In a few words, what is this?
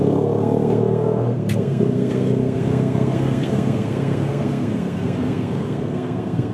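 vehicle engine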